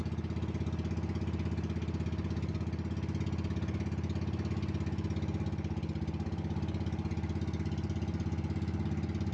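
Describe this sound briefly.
Engine of a motorized outrigger fishing boat chugging in distinct, regular pulses at low throttle.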